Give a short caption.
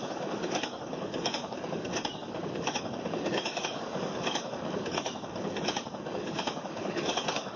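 Empty intermodal well cars of a freight train rolling past: a steady rumble of steel wheels on the rails.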